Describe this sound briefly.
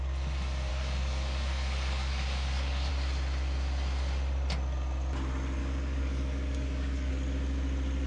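John Deere 1023E subcompact tractor's three-cylinder diesel engine running steadily under work while backfilling gravel. Several louder rattling stretches and a few sharp knocks come and go over the engine drone.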